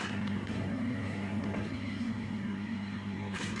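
A steady low hum with a few light clicks, about three over four seconds.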